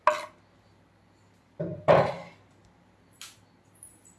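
A kitchen knife and wooden chopping board scraping and knocking against an aluminium pressure cooker as chopped tomato is pushed in: a few short knocks, the loudest pair about two seconds in.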